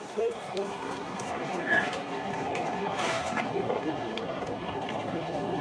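Open-bench electric trolley car running slowly around a track loop: a steady rolling noise, with a brief high tone about two seconds in.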